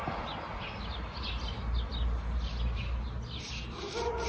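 Small birds chirping repeatedly over a steady low rumble, with a brief pitched call near the end.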